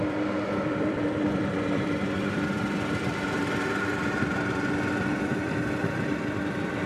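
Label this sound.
motor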